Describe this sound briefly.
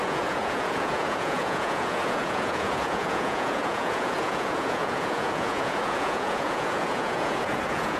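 Mountain river rushing over rapids: a steady, even rush of white water.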